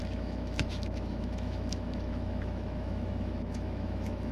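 Steady low background hum, with two brief clicks about a second apart at the start.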